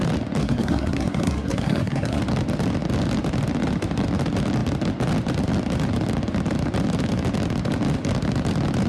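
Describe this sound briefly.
Massed barrage of firework rockets (voladores) bursting in the air and over the hillside, thousands of bangs running together into one continuous, very loud din without a break.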